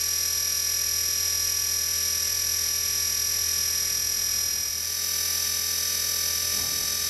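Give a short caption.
Blade 450 RC helicopter's electric motor and drivetrain whining steadily under the rotor drone, heard from a camera mounted on the helicopter, as several unchanging tones at once.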